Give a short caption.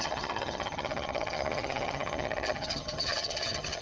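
Excavator-mounted hydraulic vibratory pile driver running steadily, vibrating a concrete pile down into the ground, with the excavator's engine under load beneath it. The rattling mechanical noise is loud and continuous.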